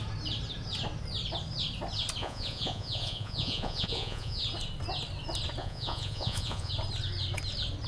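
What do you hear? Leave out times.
Chicks peeping nonstop.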